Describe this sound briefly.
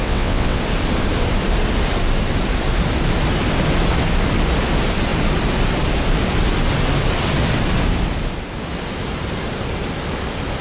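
Steady, loud rush of a large waterfall's crashing white water heard up close.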